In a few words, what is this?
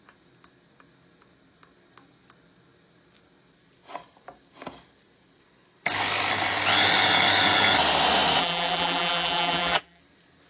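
food chopper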